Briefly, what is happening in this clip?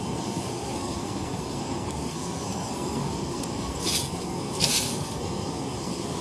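Charcoal forge fire burning under a steady air blast, a constant low rushing noise with light crackles, as a machete blade heats for hardening.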